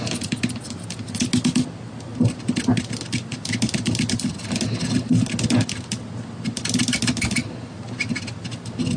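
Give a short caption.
Irregular light clicks, taps and scrapes of small objects being handled.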